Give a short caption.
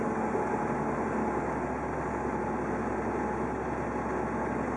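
Interior of an Orion VII hybrid-electric city bus under way: the diesel-electric drive runs steadily with road noise, and a steady whine sits over it.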